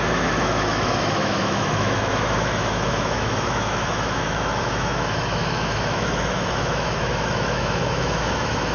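John Deere CRDI diesel tractor engine running steadily in first gear, a low, even note with no change in revs.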